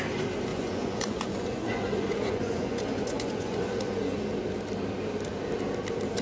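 Paper and a clear plastic sleeve being handled as a purchase is packed: a brief rustle at the start, then scattered small clicks and soft crinkles over a steady room hum.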